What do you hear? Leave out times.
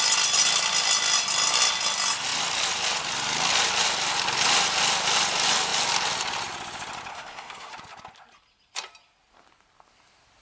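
Homemade stump grinder cutting into a mulberry stump. It is an edger's Briggs & Stratton 4.5 hp vertical-shaft engine spinning a 10-inch carbide-tipped saw blade on a wobble plate, and the engine drone sits under the loud, rough rattle of the blade tearing out chips.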